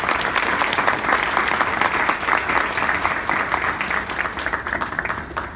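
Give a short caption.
Audience applauding, many hands clapping at once.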